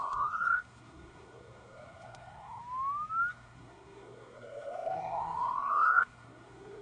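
A Samsung Galaxy J6's earpiece plays the hidden test menu's earpiece test: a pure tone that rises steadily in pitch over about two and a half seconds, cuts off, and starts again low, repeating like a slow siren. The test plays the tone this way to show that the earpiece works.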